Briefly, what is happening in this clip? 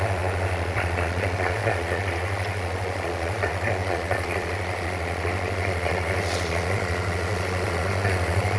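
CFR Class 65 "GM" diesel-electric locomotive 65-1357-0, with its EMD engine, running steadily as it hauls a passenger train.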